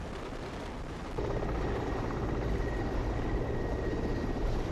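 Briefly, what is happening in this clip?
Military helicopters' rotors and turbine engines running as they hover and fly low, a steady dense chop and rumble.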